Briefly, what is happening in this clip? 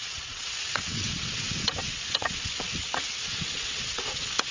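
Garlic, chilli paste and basil leaves sizzling in oil in a metal pan over a wood fire, with a metal spatula scraping and clicking against the pan as the food is stirred.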